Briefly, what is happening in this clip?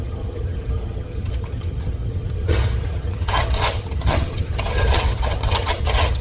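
Plastic Rubik's-style puzzle cube being turned by hand: rapid runs of clicking and clacking as its layers are twisted.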